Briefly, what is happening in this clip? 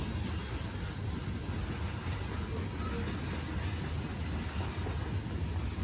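Freight train rolling past: a steady rumble of the cars on the rails.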